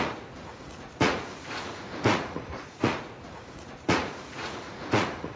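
Six sharp bangs, about one a second, each dying away quickly over a steady hiss.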